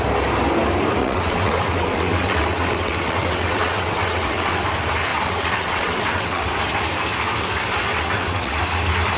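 Big Thunder Mountain Railroad mine-train roller coaster running along its track, a loud, steady rolling noise of the cars' wheels and rattling cars, heaviest in the low range.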